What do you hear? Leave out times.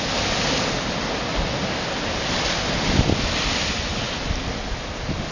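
Sea waves surging and breaking through a blowhole's rock sea-cave arch, the surf rising and falling in swells.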